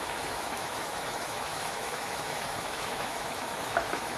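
Wok of minced field-rat stir-fry with broth simmering on the burner: a steady bubbling hiss. A couple of faint taps about four seconds in and a sharp knock right at the end.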